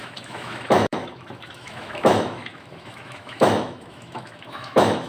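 Wooden spatula stirring a thick, simmering curry in a pan, a wet slosh with each stroke; four strokes about a second and a half apart.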